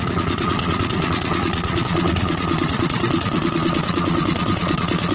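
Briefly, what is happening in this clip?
Single-cylinder engine of a 5 kVA biogas generator set running steadily on biogas, with an even, rapid beat.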